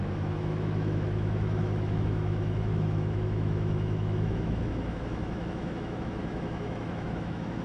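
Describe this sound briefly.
A tow vehicle's engine running steadily as it pulls a boat on its trailer out of the water and up a sand beach on a long tow strap.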